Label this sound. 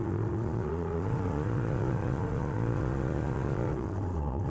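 race car engine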